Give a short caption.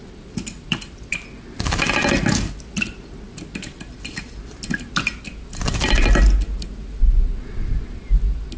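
European goldfinch bathing in a shallow stainless-steel dish: several short bursts of splashing as it flutters and dips in the water.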